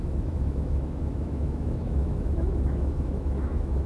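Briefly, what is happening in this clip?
Car driving slowly: a steady low rumble of engine and road noise inside the cabin.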